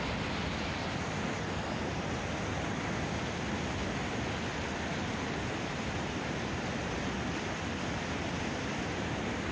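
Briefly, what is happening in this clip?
Whitewater rapid on the Umatilla River, flowing at about 220 cfs, rushing steadily over a rocky double drop close by.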